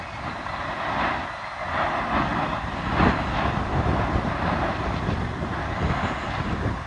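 Lava fountaining and spattering from an erupting volcanic crater: a steady rumbling rush with irregular louder surges, the strongest about three seconds in.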